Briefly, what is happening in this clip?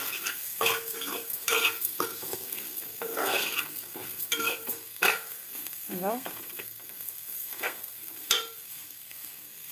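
Slotted metal spatula scraping and stirring ivy gourd (dondakaya) fry around a metal pot, over a steady sizzle of frying oil.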